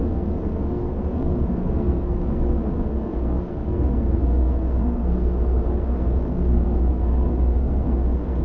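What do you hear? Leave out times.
Several front-loading washing machines running at once, their sounds layered into one steady, loud mechanical drone with a deep hum.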